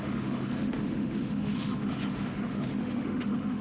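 Boat engine running steadily, a constant low hum, with the water and wind noise of the open lake around the hull.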